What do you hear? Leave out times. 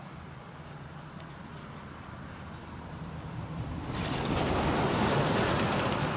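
Traffic on an unpaved road: a steady low engine hum.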